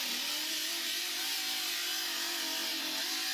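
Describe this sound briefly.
Pneumatic cut-off wheel cutting through the sheet metal of a Corvette firewall.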